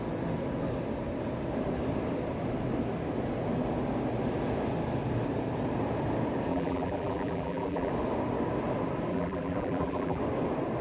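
PATCO Speedline train pulling out of an underground station, the cars passing close by with a steady, loud rumble of steel wheels on the rails.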